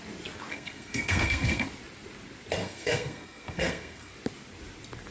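Scattered light clinks and knocks of tableware: a short cluster about a second in, then a few single taps over the next few seconds.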